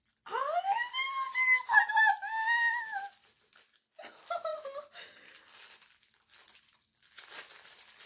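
A high-pitched, wordless excited squeal from a young person lasting about three seconds, followed by a shorter one about four seconds in. Near the end, plastic packaging crinkles as a wrapped item is handled.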